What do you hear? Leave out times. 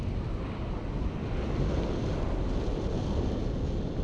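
Wind buffeting the microphone of a camera mounted on a moving mountain bike, mixed with the rumble of the Scott Voltage FR30's tyres rolling over a lane and gravel track.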